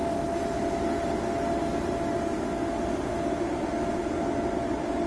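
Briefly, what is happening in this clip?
ICM Tremocity street sweeper on a Multicar Tremo CS running as it sweeps.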